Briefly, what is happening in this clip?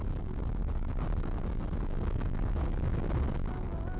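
Loud, steady wind rush and buffeting on the microphone of a camera mounted on a hang glider in flight.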